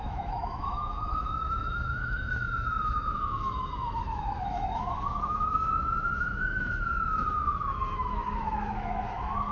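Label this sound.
siren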